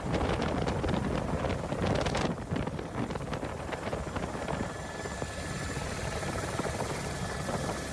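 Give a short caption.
Helicopter cabin noise: the steady drone of the rotor and turbine engine with a thin steady whine.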